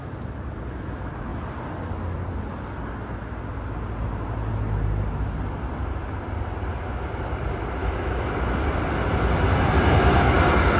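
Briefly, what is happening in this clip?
Freight train of covered hopper wagons approaching and passing close by: a low drone as it nears.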